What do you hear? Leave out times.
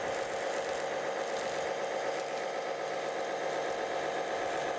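Small motor-driven water pumps of RC model fire trucks run steadily while their monitors spray water and foam, giving a continuous mechanical whine.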